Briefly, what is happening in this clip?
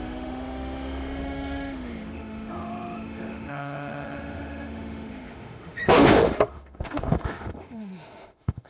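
Kawasaki Ninja 300 parallel-twin engine accelerating hard, revs climbing through a gear change or two.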